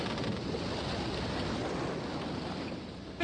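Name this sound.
sea waves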